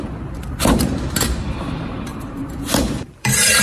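Cleaver blade cutting through fresh spring bamboo shoot slices and knocking on a wooden chopping board: a few sharp single chops about a second apart, then a brief scraping near the end.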